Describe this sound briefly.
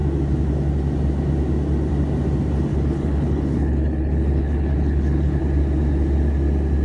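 Aircraft engine drone heard inside the cabin: a steady low hum with engine tones and no change in pace.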